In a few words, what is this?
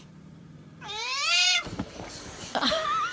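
cat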